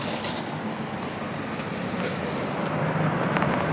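Steady road traffic noise, with a few faint high whistling tones in the second half.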